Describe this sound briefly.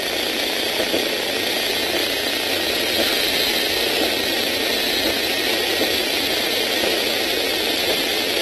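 Lego Technic walking robot's small electric motor and plastic gear train running steadily, a dense even rattle of gear teeth meshing as the linkage legs step.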